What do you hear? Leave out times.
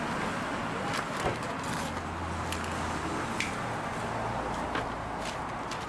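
Steady low hum of street traffic, with scattered light taps and clicks from a cleaver and gloved hands working a grilled chicken on a wooden chopping block.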